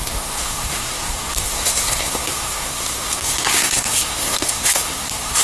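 Biting into and chewing a Subway sandwich on herb-and-cheese bread: a run of crisp, crackly crunches, thickest in the second half.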